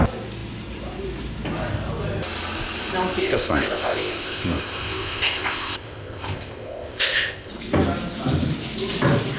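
Metal spoon knocking and scraping against a glass baking dish while food is spread in layers: one sharp knock right at the start and a few more in the last few seconds.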